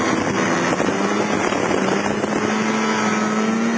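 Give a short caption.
Snowmobile engine running under way, its pitch rising and falling again and again with the throttle, over a steady rushing noise.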